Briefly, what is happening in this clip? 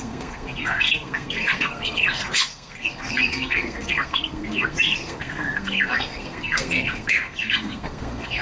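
Pet finches chirping and calling: a busy stream of short, high chirps with a few brief pauses.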